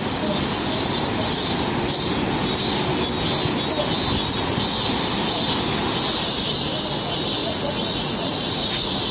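Insects singing in the surrounding forest: a high-pitched buzzing that pulses evenly, about three times a second, over a steady low background noise.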